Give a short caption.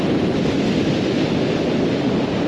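North Sea surf breaking on a beach.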